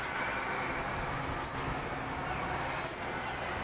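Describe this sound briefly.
Steady, dense rumble and hiss of a swing ride in motion, heard from the rider's seat.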